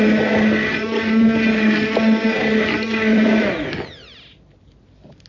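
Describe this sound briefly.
Electric stick blender running steadily, its motor humming as it blends lotion mixture in a plastic jug.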